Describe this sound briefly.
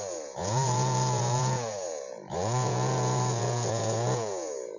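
Two-stroke chainsaw run up to full throttle in four short bursts, each winding down with a falling pitch.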